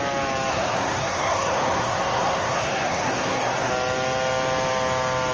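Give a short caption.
Stihl 070 two-stroke chainsaw running at high revs while ripping lengthwise through a log. The engine pitch sags and recovers several times as the cut loads it.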